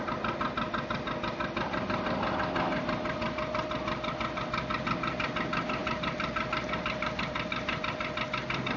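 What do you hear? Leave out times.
National 2DM two-cylinder marine diesel engine running steadily at low revs with an even knocking beat.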